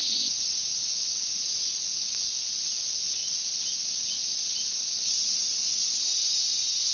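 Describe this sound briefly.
Cicadas droning steadily, a high hiss-like buzz.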